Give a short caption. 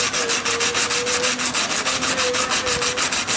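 Rough agate stone rubbed by hand on coarse 100-grit sandpaper, steady rapid back-and-forth scraping strokes. This is the first coarse grinding stage, flattening the top face of the stone.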